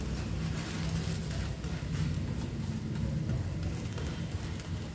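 Paratha frying in ghee on a hot tawa: faint steady sizzling with scattered small crackles, over a steady low hum.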